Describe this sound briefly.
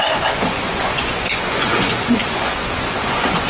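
Plastic fork clicking and scraping against an aluminium foil pan of poutine while eating, a scatter of separate sharp ticks.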